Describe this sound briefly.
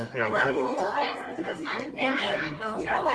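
Several people talking over one another: a steady hubbub of overlapping voices.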